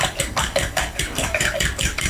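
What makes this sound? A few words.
fork whisking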